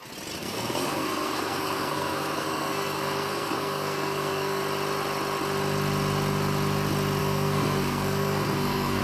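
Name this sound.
lawn tractor engine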